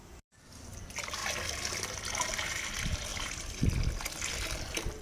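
Hot jaggery syrup poured from an aluminium mug into a pot, a steady pouring trickle, with a couple of dull knocks in the second half.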